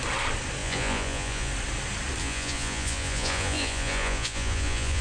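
Msemen flatbread sizzling in a nonstick frying pan with a steady fine hiss and scattered small crackles. Near the start and again about four seconds in comes the soft scrape of a spatula lifting and turning the bread.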